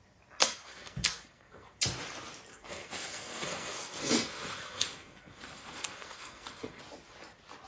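A few sharp knocks on the tabletop in the first two seconds as a stemmed glass is set down, then a paper napkin rustling and crinkling for about three seconds as it is unfolded and handled.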